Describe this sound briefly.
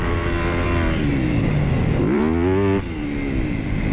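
Dirt bike engine heard from on the bike, revving up and falling back again and again as the rider accelerates, shifts and rolls off around a motocross track.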